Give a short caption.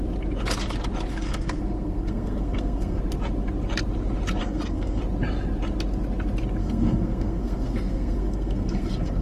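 Steady low hum of a car running, heard from inside the cabin, with faint scattered clicks of a plastic fork against a plastic tub of potato salad.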